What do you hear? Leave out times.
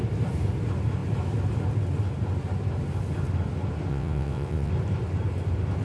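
An R160 subway car in motion, heard from inside the car.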